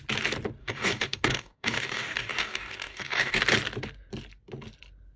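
A hand rummaging through a plastic tub of costume jewellery: strings of beads and faux pearls, metal chains and pendants clattering and jingling together in rapid, dense clicks. The rattling stops near the end.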